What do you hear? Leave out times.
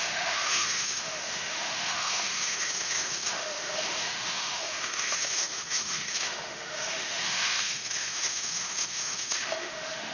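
Hands squeezing and crumbling lumps of wet brown dirt in a tub of muddy water: splashing and squelching.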